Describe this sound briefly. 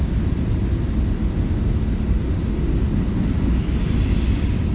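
Steady low rumble of wind across the microphone as the kayak runs under its electric trolling motor, with a faint steady motor whine.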